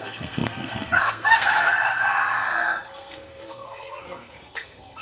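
A rooster crows once, starting about a second in and lasting under two seconds.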